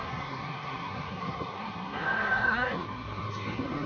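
Ferris zero-turn mower's engine running steadily as the mower cuts across a steep grass slope. A brief drawn-out voice sound is heard about two seconds in.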